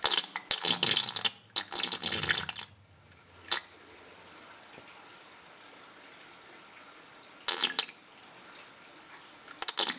Volmerange-les-Mines, France - The whoopee pipe
In an underground mine, very far from everything, a whoopee pipe. Water is entering into the pipe and sometimes, air is getting out. This makes liquid farts. The bip you can ear is because we have to control air, this is mandatory because these places are dangerous.
26 May 2015